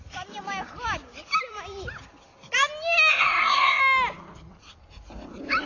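Short high-pitched cries, then one long, loud, steady squeal held for about a second and a half from about three seconds in.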